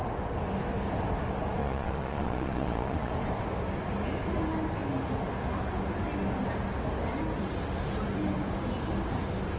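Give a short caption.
E5 series Shinkansen train pulling slowly into the platform: the steady noise of the running train, with a low, even hum underneath.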